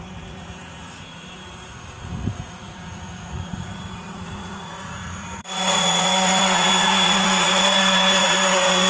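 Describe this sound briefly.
Random orbital sander running on a painted metal panel.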